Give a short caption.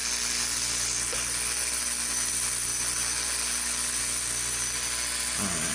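Pool-heater blower motor, used as a rotary spark gap motor, running steadily on a low supply voltage.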